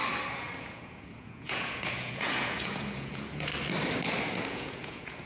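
Badminton rackets striking a shuttlecock in a rally: a string of about seven sharp smacks at uneven spacing, the first a fraction of a second in as the serve, each echoing in a large hall.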